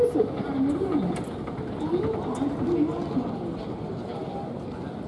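An indistinct voice, clearest in the first few seconds and then fading, over a steady background hum.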